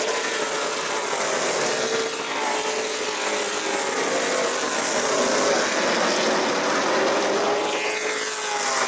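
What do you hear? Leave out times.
Pack of Pro Late Model stock cars' V8 engines running at racing speed, a continuous drone from the field. Cars pass close several times, each pass falling in pitch as it goes by.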